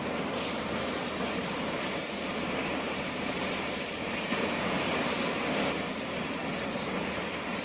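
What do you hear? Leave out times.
Bell AH-1Z Viper and UH-1Y Venom helicopters, each with twin turboshaft engines, running on the ground with their rotors turning during start-up. The sound is a steady engine rush and rotor noise with a thin, steady high-pitched turbine whine over it.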